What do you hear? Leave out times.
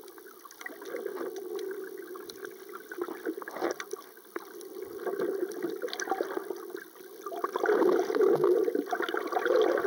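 Muffled gurgling and sloshing of water recorded by a camera held underwater, with scattered small clicks.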